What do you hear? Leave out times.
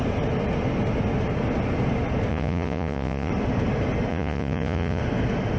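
Steady low rumble heard from inside a car in a blizzard whiteout: wind blowing against the vehicle mixed with its running and road noise.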